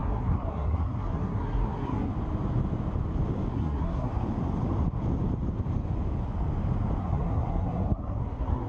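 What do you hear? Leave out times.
Steady wind and road rush on a motorcycle-mounted camera riding through motorway traffic, with a faint engine note drifting slowly up and down in pitch.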